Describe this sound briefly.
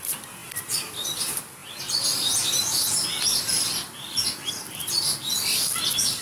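A white radish being peeled against a bonti, the fixed upright blade, making repeated short scraping cuts as strips of skin are shaved off.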